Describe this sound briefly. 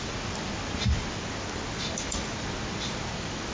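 Computer mouse buttons clicking, mostly in quick pairs.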